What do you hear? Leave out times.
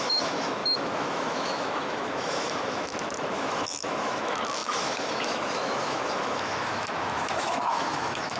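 Scattered light clicks and ticks from handling a spinning rod and reel, over a faint steady outdoor background.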